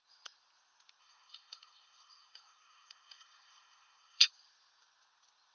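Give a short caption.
Great spotted woodpecker pecking at sunflower seeds on a feeder tray.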